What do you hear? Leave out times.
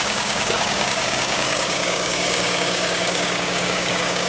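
3.6L Pentastar V6 idling with a tick from the rear bank's valvetrain. The cause is a broken rocker arm: its roller bearing has come apart and the camshaft lobe is chewing into it.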